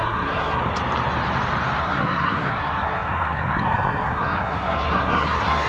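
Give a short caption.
Loaded BNSF coal train approaching from a distance behind GE ES44AC and EMD SD70ACe diesel locomotives.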